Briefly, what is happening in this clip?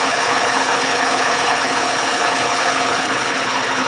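Metal lathe running steadily while the cutter feeds along the Z axis, taking a turning cut to form a flange.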